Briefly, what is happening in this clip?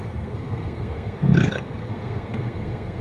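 Car cabin noise while driving in city traffic: a steady low rumble of engine and road.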